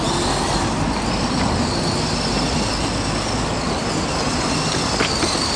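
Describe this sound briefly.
Electric drive motor and gears of a radio-controlled 6x6 Mercedes truck whining, the pitch rising and falling as the throttle changes, with its tyres running over dirt and dry leaves.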